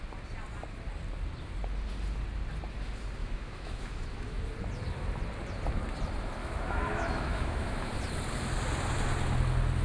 Andong St., Taipei City - Footsteps sound
Traffic Sound, Footsteps sound, Walking in the streets